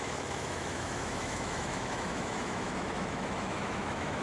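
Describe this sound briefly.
Street traffic heard from a car at an intersection.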